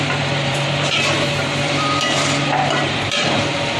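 A metal spoon stirring and scraping thick dal and masala in a metal kadai, with a few scrapes about a second apart, over the sizzle of the mixture frying down. A steady low hum runs underneath.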